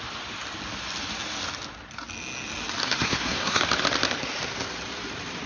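OO-scale model train running on the track with a steady rolling hiss. About two and a half seconds in it grows louder as the train passes close by, with rapid clicking of the wheels over rail joints and points.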